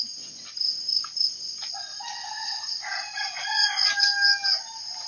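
A rooster crowing faintly, one drawn-out crow from about one and a half seconds in that lasts about three seconds, over a steady high-pitched hiss.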